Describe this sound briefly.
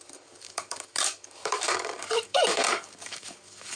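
Stiff cross-stitch fabric rustling and crinkling as it is pulled out of a plastic embroidery hoop.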